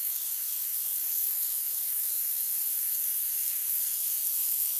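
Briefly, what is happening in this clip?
Steam cleaner jetting steam: a steady, high-pitched hiss that runs without a break.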